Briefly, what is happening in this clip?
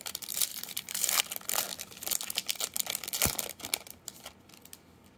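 Foil wrapper of a Topps Chrome trading card pack being torn open and crinkled by hand as the cards are pulled out.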